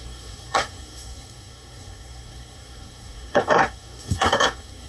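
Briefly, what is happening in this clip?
A few light clicks and knocks of small plastic ink bottles being handled and set down on the work surface.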